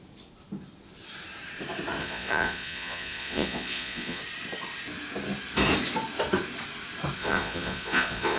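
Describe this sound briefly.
Washing up at a kitchen sink: a tap runs steadily while dishes and cutlery clink and knock together, several sharp knocks standing out.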